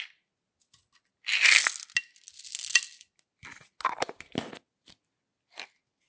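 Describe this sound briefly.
Small plastic cases and cups being opened and handled: scattered clicks, snaps and crinkly rustles.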